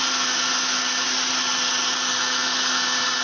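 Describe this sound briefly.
Sujata mixer-grinder blending chopped mango with milk and sugar.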